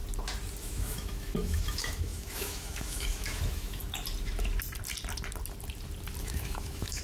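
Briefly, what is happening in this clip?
Close-miked wet mouth sounds of licking a chocolate lollipop with whipped cream: a steady run of small sticky clicks and smacks.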